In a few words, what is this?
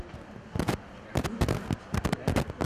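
camera shutter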